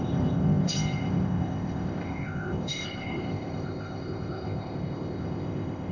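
Hong Kong Light Rail Phase 4 tram pulling away from the platform, its low motor hum fading as it moves off. Two sharp, ringing bell-like dings sound about a second in and again about three seconds in.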